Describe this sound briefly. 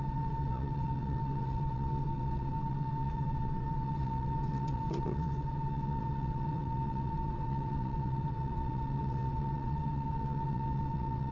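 Inside the cabin of an Airbus A319 taxiing at idle: the jet engines and cabin air give a steady drone, with one clear high whine over a low hum.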